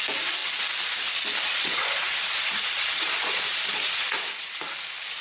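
Chopped onions, curry leaves and green chillies sizzling in hot oil in a nonstick frying pan, with ginger-garlic paste just added, as a spatula stirs and scrapes them in short strokes. The sizzle drops a little about four seconds in.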